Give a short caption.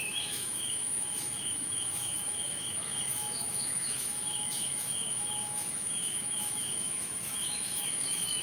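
Insects chirping steadily in a fast pulsing trill over a thin high whine.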